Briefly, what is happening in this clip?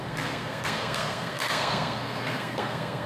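Inline hockey play: a handful of sharp knocks and thuds from sticks, ball or puck, and the boards.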